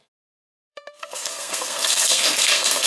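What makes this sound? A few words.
water tap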